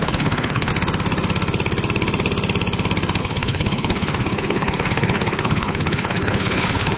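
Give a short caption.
A small yellow single-cylinder petrol engine driving a longtail boat propeller runs steadily at a constant speed, with the rush and splash of choppy water around the boat.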